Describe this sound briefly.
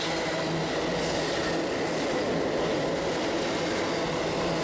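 Amtrak Auto Train's enclosed autorack cars rolling past close by.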